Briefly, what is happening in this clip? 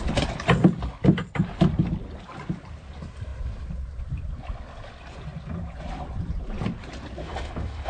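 Wind buffeting the microphone and water lapping against the hull of a drifting fishing boat, with irregular knocks and clatter as gear is handled on the deck.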